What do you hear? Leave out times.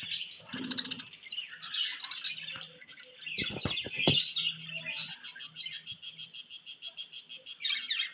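Parrot nestlings begging.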